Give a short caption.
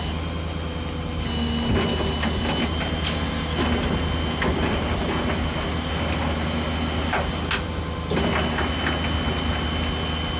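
Rollback tow truck unloading a burned-out car.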